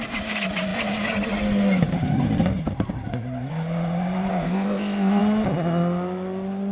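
Rally car engine at full race pace: revs drop sharply with crackling from the exhaust as it brakes for a corner about two seconds in, then it accelerates hard away, revs climbing with two quick upshifts.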